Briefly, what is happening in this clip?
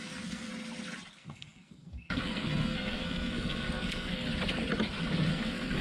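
Steady rushing noise of water and open air around a bass boat on a lake, with a steady low hum underneath and a few sharp ticks from fishing tackle during a cast and retrieve.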